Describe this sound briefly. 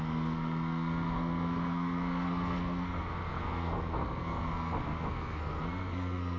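Motorcycle engine running under a steady rush of wind noise.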